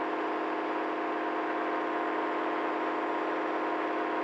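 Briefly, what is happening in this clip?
Paramotor engine and propeller running steadily in cruise flight, an even drone that holds the same pitch and level throughout.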